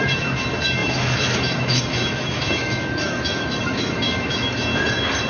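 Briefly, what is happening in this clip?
Loaded coal hopper cars rolling slowly past, a steady rumble of steel wheels on the rails with occasional clicks. Several steady high-pitched tones run over it.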